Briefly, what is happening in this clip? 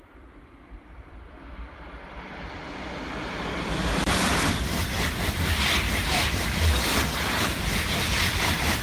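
TGV high-speed train approaching and passing at speed beneath.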